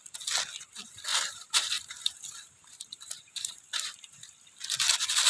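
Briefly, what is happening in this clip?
Thin plastic sheet crinkling and rustling under hands kneading a spice marinade paste.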